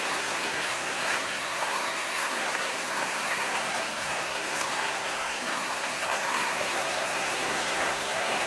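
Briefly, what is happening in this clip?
Steady rushing hiss of water in an underground brick tunnel while a small boat passes below.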